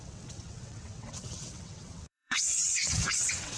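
Wind rumbling on the microphone, then, after a short break, a loud harsh burst of about a second: a macaque mother scuffling through dry leaf litter as she dashes off with her baby.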